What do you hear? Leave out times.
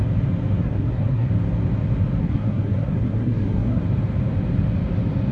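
Airbus A320neo jet engines at climb power heard from inside the cabin: a steady low rumble with a few steady droning tones over it.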